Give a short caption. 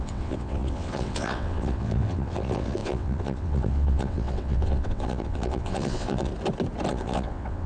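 Irregular clicks and metallic knocks of a socket wrench on a long extension being worked on a hidden 10 mm bolt down inside a car dashboard, over a low rumble.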